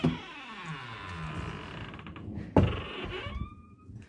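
Door lever latch clicking, then a long creak as a wooden bedroom door swings open. A thump comes near three seconds in, followed by a shorter, higher creak.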